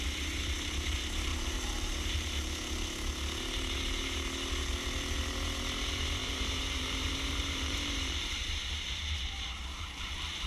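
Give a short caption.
Racing kart engine heard from on board, revving up through each stretch and dropping off sharply when the driver lifts for corners, several times over.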